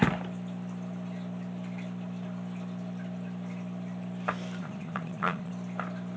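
Small clicks and taps from hands handling fly-tying materials, one sharper click just after the start and a few light ones about two-thirds of the way through, over a steady low hum.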